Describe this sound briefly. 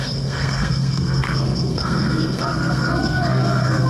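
Insects shrilling in a steady pulsing chorus.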